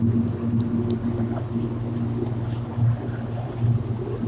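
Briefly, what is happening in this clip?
Felt board duster rubbing across a whiteboard in uneven strokes, over a steady low hum.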